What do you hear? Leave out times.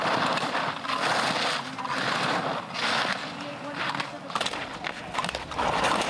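Slalom skis carving and scraping on hard, icy snow in a quick run of sharp turns, with gate poles struck and knocked aside as the racer clears them.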